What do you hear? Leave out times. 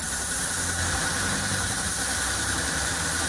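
Pneumatic paint spray gun hissing as clear coat is sprayed onto a car body, over a steady low motor hum.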